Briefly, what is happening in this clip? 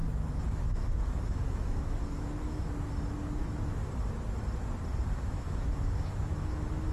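Wind rumbling on the microphone.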